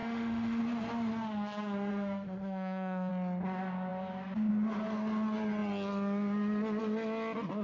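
Toyota hatchback hill-climb car's engine running hard at high revs as the car takes a hairpin and passes close by. The note holds nearly level, steps up in pitch about halfway through and dips briefly near the end.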